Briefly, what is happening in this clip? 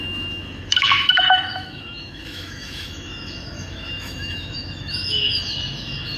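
Birds calling.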